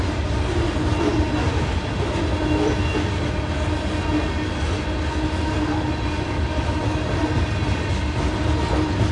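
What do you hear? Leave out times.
A freight train's coal hopper cars rolling past at a crossing: a steady, loud rumble of wheels on the rails.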